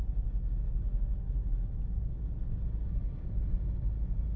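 Volkswagen Polo cruising at highway speed, heard from inside the cabin: a steady low rumble of engine and tyres on the road, with a fainter hiss above it.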